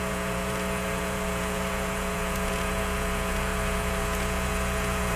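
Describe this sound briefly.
Steady electrical hum with a hiss of static on an open air-to-ground radio channel between transmissions.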